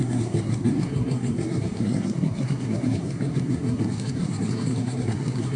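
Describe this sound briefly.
A boat's outboard motor running steadily, a low even drone with no change in speed.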